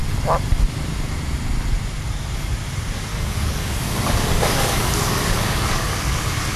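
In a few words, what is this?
frog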